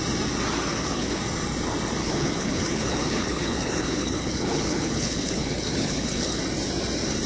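Steady rushing noise of a fan or ventilation running, even throughout.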